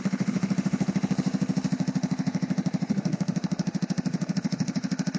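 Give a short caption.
1979 Honda CT70 mini trail bike's small single-cylinder four-stroke engine idling steadily.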